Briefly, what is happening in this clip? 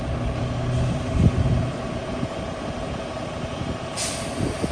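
Mack LEU garbage truck with a McNeilus rear loader body running steadily while a wheeled cart is emptied into the rear hopper.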